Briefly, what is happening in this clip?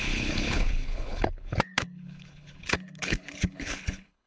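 ATV engine running under load, heard from the rider's helmet camera.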